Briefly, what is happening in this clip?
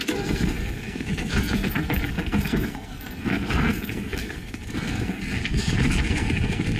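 Mountain bike descending a rocky trail: a steady rush of wind and tyre noise over dirt and stones, broken by frequent knocks and rattles as the bike bounces over rocks.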